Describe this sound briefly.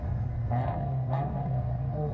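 Subaru BRZ's 2.0-litre flat-four, fitted with an aftermarket header and catback exhaust, heard from inside the cabin.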